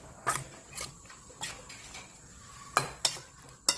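Metal utensils clinking against a dish in sharp, irregular strikes, about seven in all, while buffalo larb is mixed.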